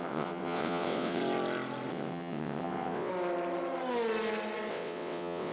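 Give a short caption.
Endurance racing cars, a Le Mans prototype and Porsche 911 GT racers, running at racing speed one after another: engine notes rising and falling repeatedly through gear changes as each car passes.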